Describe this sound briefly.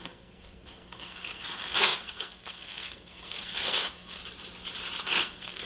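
Plastic bubble wrap and packing paper crinkling and crackling as drinking horns are unwrapped by hand, in irregular bursts of rustling with sharp crackles.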